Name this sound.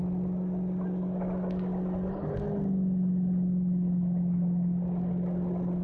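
boat engine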